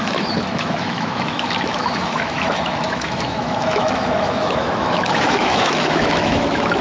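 Shallow tidal water washing and lapping at the shore, a steady rushing wash with a few small clicks and knocks.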